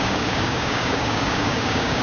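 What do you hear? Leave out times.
Steady, loud rush of whitewater pouring over a river falls, a dense even roar of churning water close to the microphone.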